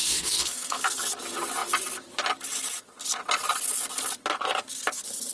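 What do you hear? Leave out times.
Hand sanding of a primed metal cover plate from a hand drill, wet with sprayed water.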